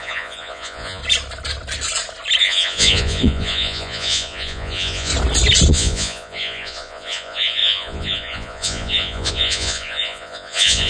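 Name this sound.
budgie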